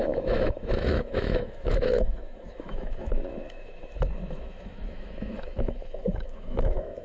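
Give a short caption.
Muffled rushing and sloshing of water heard from a camera inside an underwater housing as a spearfisher swims, swelling and fading, with many sharp clicks and knocks from gear touching the housing.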